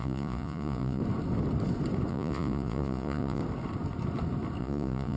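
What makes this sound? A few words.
bicycle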